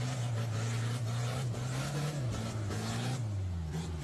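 Lifted pickup truck's engine held at high revs while it climbs a steep rutted dirt track, the engine note steady at first, then dropping and climbing again past the middle.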